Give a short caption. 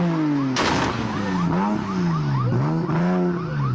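Turbocharged Toyota Supra Mk4 engine revved again and again, its pitch sweeping up and falling back in quick blips.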